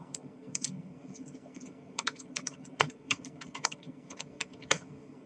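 Typing on a laptop keyboard: an irregular run of quick key clicks, thickest in the middle and latter part, after a brief murmur from the man at the start.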